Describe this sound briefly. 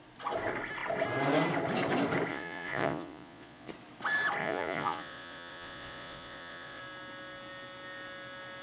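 CNC plasma table running a program: stretches of loud hissing noise alternate with a steady whine of several even tones from the machine's drive motors.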